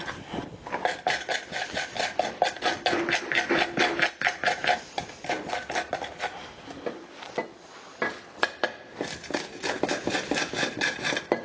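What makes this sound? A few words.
fish scaling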